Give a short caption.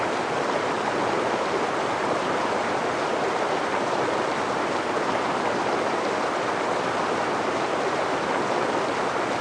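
River water rushing over rocks: a steady, unbroken rush of flowing water.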